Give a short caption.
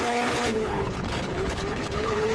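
Nissan S13 drift car's engine heard from inside the cabin, revving high under throttle while drifting, with tyre squeal underneath.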